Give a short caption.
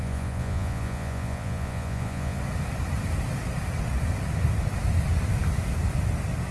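Ocean surf breaking on a rocky shore: a steady, low, noisy rumble mixed with wind buffeting the microphone.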